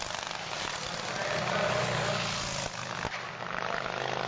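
Antique racing motorcycle engines running loudly, swelling about two seconds in. A sharp crack is heard a little after three seconds.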